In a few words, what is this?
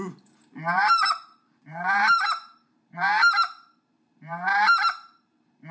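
goose call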